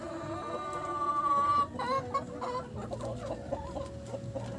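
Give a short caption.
A flock of heritage chickens clucking as they feed.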